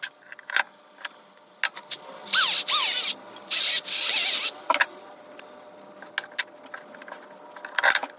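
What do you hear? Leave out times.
Small tools and metal hardware handled on a wooden box lid: repeated clicks, taps and scrapes, with short stretches of a cordless drill boring into the wood.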